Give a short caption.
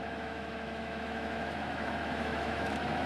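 A Timberjack forestry harvester working a conifer log.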